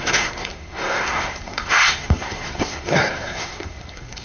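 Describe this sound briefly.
Rustling and scuffing of clothes against a shooting mat as a shooter moves from sitting to lying prone, with knocks from a rifle and its bipod being handled and set down.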